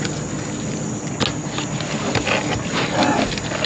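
Handling noises as a caught redfish is measured: one sharp click about one and a half seconds in and a few softer taps, over a steady low hum.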